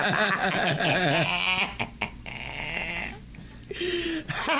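People laughing in rhythmic pulses that fade after about two seconds into faint, indistinct talk, with a short spoken sound near the end.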